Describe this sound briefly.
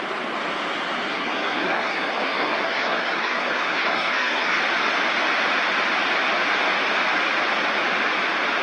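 Ocean surf breaking and washing up a sandy beach.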